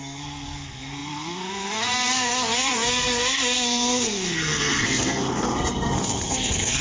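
Gasoline remote-control car's small two-stroke engine running as the car drives across grass: its pitch rises about one and a half seconds in, wavers while held at high revs, then drops about four and a half seconds in, and it revs up and falls off again near the end.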